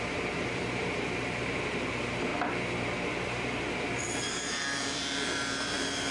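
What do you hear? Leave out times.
Table saw running steadily while cutting a quarter-inch-deep dado groove in pine boards.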